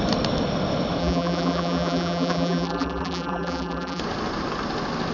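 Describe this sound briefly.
Steady road and engine noise from inside a moving car: an even rush with a low hum and a few sharp ticks.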